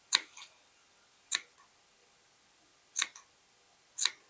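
Small scissors snipping through fabric: four quiet snips about a second apart, each with a lighter click of the blades just after.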